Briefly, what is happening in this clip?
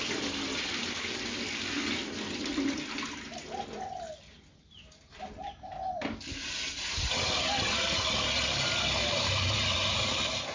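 Tap water running hard into a metal pot to rinse rice, in two long pours.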